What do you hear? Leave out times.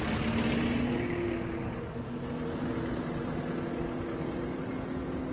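JCB backhoe loader's diesel engine running under load, its pitch stepping up and down as the digger arm works. Several sharp knocks and clatters of the bucket against rubble and broken bricks.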